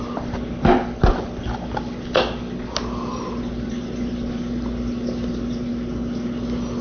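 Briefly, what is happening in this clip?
Handling noise from a cured silicone mold being worked out of a plastic container: scattered sharp clicks and knocks.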